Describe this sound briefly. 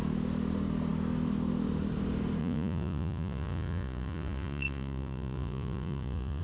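Motorcycle engine running under way, heard from the rider's own bike with steady wind and road noise.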